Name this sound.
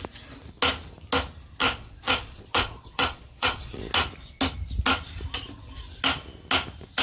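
hammer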